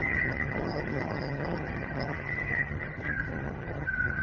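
Steady low rumble of a vehicle driving on a wet dirt road, with a bird giving short chirping calls several times over it.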